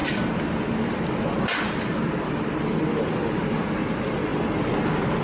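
Light metal clicks and one sharp clink a little under one and a half seconds in, as steel unit-injector parts are handled over a stainless steel tray, over a steady low background hum.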